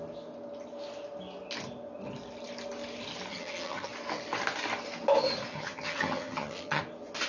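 Milk poured from a plastic measuring cup into a plastic mixing bowl, splashing into the egg and margarine mixture, with a sharp knock about five seconds in.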